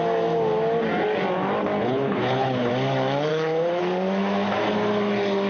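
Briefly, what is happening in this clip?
Engines of several stock front-wheel-drive derby cars revving and easing off as they race through the turns of a dirt autocross track, their pitch rising and falling again and again.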